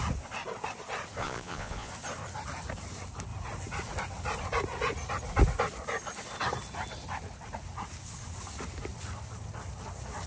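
Dogs panting hard and fast, close by, catching their breath after running and wrestling. A single low thump about five and a half seconds in.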